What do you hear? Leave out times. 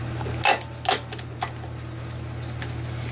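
A torque wrench ratcheting a spindle nut on an axle spindle in scattered short metallic clicks, with the nut being brought up to 50 foot-pounds to seat the wheel bearings. A steady low hum runs underneath.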